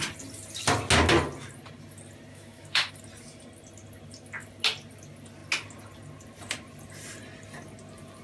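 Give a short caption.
Water dripping and splashing in a bathtub around a wet puppy being washed: a handful of sharp drips and splashes.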